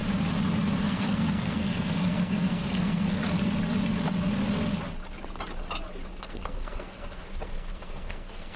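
Steady hum of a commercial kitchen's fryer and exhaust hood with a hiss of frying over it, cutting off about four and a half seconds in; after that, quieter wet clicks and squelches of fried chicken being tossed in sticky sauce.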